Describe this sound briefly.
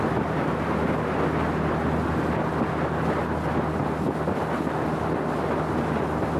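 Motorboat engine running steadily at cruising speed, a low even drone under a constant rush of water along the hull and wind.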